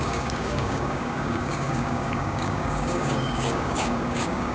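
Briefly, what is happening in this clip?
Mechanical pencil sketching on sketchbook paper: a run of short, quick scratching strokes.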